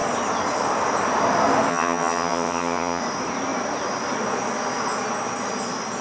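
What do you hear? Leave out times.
Steady, high-pitched chorus of insects.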